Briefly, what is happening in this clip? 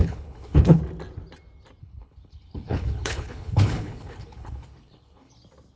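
Old wooden plank door being pushed open by hand.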